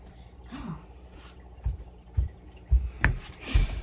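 Dull low thumps, five in about two seconds, with one sharper knock among them and a brief rustle near the end: a person moving up close to the camera, bumping the desk it stands on.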